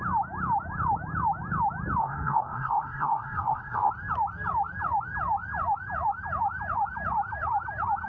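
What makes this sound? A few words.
siren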